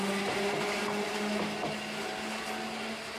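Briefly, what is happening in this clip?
Electric train's motor hum rising slowly in pitch as it pulls away, with scattered sharp clicks.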